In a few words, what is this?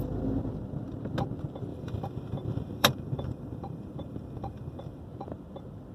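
turn signal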